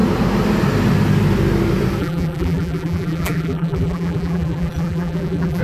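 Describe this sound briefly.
A steady low mechanical hum and rumble that swells and fades, with a few faint clicks.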